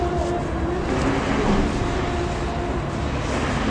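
Steady outdoor background noise with a low, even rumble like distant traffic.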